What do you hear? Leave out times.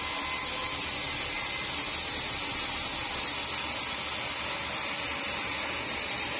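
Sawmill band saw running steadily as its blade rips lengthwise through a teak log, an even, hissing whine.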